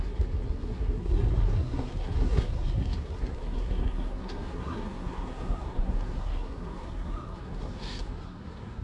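Wind rumbling on the action camera's microphone while riding a bicycle over asphalt, easing off over the last few seconds.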